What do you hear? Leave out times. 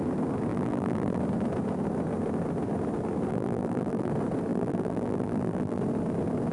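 Steady noise of a rocket's engines during launch and ascent.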